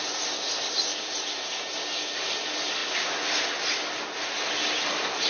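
Pet force dryer running on low: a steady rush of air from the hose nozzle as it is worked through a dog's curly coat, rising and falling slightly as the nozzle moves, with a faint steady hum underneath.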